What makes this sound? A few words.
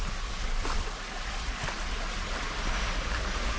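wind noise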